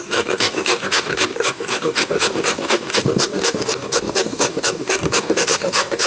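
Carrot being grated on a hand-held metal grater: a rapid, even run of rasping strokes, about five a second.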